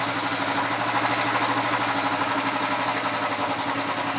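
Royal Enfield single-cylinder four-stroke engine idling steadily and a little fast, with its idle screw set on the high side. Its carburettor mixture is not yet adjusted, and the mechanic reads it as running somewhat rich.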